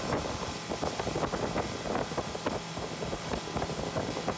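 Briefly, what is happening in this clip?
Motorboat engine running steadily at towing speed, a continuous hum with several held tones, with wind buffeting the microphone.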